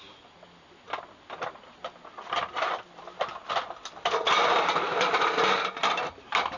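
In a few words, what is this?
knocks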